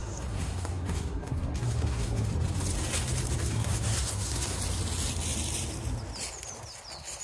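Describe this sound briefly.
Woodland ambience.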